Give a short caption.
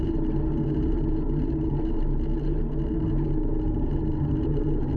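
Takeuchi TL150 skid steer's diesel engine running steadily as the machine drives with a loaded bucket of loam.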